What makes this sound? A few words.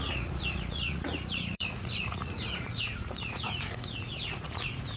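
chicken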